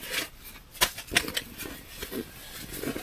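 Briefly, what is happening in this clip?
Camping gear being handled: irregular rustling of fabric and packing.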